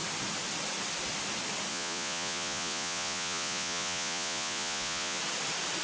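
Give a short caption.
Small waterfall cascading down a narrow rock channel: a steady, unbroken rush of falling and splashing water.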